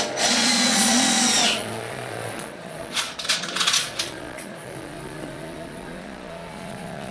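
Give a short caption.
Cordless drill-driver driving wood screws down into a plywood board, in four short runs.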